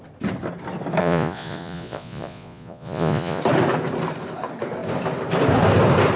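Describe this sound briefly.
Bags of duck decoys being handled and loaded, rustling and clattering in irregular bursts.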